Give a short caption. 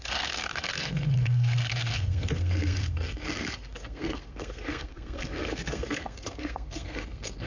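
Close-up crunching and chewing of freezer frost: many crisp, irregular crunches as the packed ice crystals are bitten and ground between the teeth.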